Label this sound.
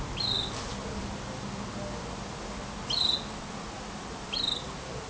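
songbird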